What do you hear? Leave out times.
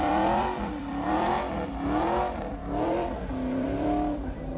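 Car engine revving hard, its pitch swinging up and down over and over with tyre squeal, as when a car is spinning its wheels.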